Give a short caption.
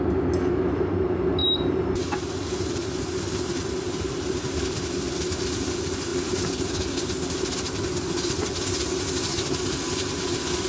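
Minced meat sizzling as it fries in a ceramic-coated frying pan, stirred with a spatula that scrapes and taps the pan now and then.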